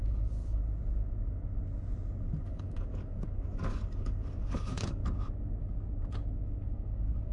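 Vehicle driving slowly on a dirt road, heard from inside: a steady low rumble of engine and tyres, with scattered small clicks and crackles from the road surface.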